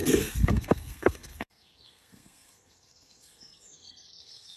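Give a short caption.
Wind rumbling on the microphone.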